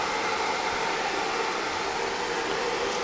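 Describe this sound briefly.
A fan or blower running steadily: a constant whoosh with a hum in it and no change.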